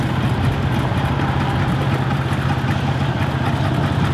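An engine idling steadily nearby: a constant low hum with a rough mechanical rattle over it, unchanging in level.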